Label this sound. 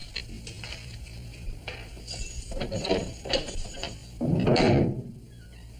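clicks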